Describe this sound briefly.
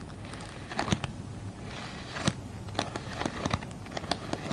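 N95 respirator mask being handled, crinkling and scratching in many short, irregular crackles.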